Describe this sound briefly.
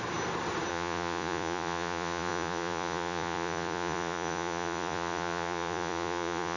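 A standing SEPTA Silverliner IV electric railcar's onboard equipment running.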